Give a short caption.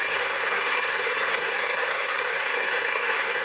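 Bare V-configuration turbo diesel truck engine, out of the vehicle on a pallet with no exhaust system fitted, running steadily at one speed. It is loud and unmuffled.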